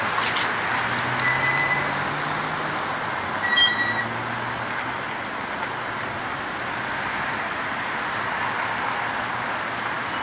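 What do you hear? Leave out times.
Rush-hour road traffic: a steady wash of cars and buses passing.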